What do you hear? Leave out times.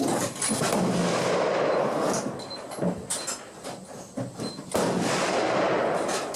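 Rifle shots on a shooting range.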